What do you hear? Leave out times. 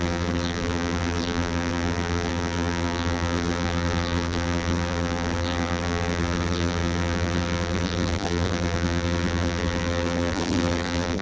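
Tracked hydraulic excavator's diesel engine running steadily while it handles a large fuel tank, with a few sharp metallic knocks.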